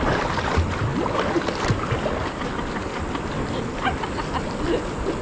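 River water flowing and splashing, with many small irregular splashes.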